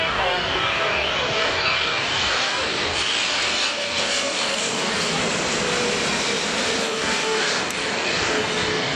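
Twin GE90 turbofans of a British Airways Boeing 777-300ER on final approach, gear down: a loud, steady jet roar as it passes low overhead, with a whine that slowly falls in pitch as the aircraft goes by.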